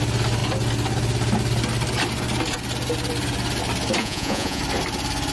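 Tata Hitachi mini excavator's diesel engine running steadily, with a few short clanks scattered through as the arm and bucket work.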